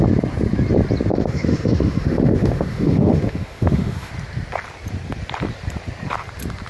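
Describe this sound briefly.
Wind buffeting the phone's microphone in irregular gusts.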